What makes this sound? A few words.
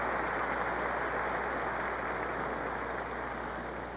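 crowd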